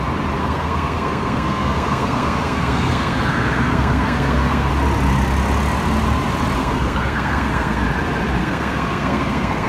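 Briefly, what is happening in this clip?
Go-karts running on an indoor track: a steady loud drone.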